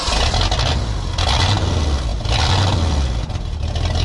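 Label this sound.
truck engine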